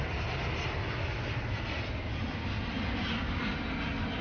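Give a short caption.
Airbus A350-900 airliner's Rolls-Royce Trent XWB jet engines at takeoff power as it lifts off and climbs away.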